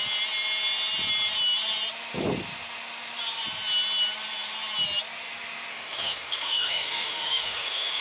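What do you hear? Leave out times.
Hilti AG 4S-A22 22-volt brushless cordless angle grinder grinding welds off a steel tube: a harsh, hissing grind over the motor's steady whine, swelling and easing in stretches as the wheel is pressed in and let off.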